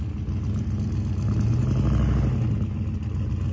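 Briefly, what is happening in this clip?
Turbocharged LS V8 of a pickup race truck running at low speed.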